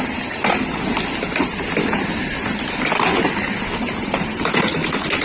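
Mountain bikes rolling over a wooden plank bridge: scattered knocks and clicks from the wheels on the loose planks, coming thick and fast near the end.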